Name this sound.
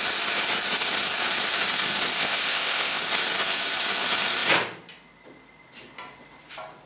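welding arc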